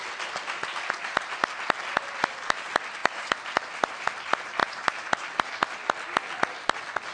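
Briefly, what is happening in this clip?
Audience applauding.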